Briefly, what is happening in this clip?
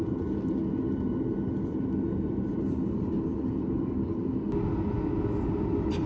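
Steady drone inside the cabin of a Boeing 737 MAX 8 with its CFM LEAP-1B engines running on the ground.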